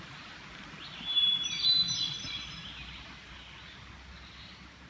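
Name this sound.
bird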